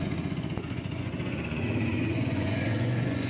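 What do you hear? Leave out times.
A small engine running steadily at a low, even pitch.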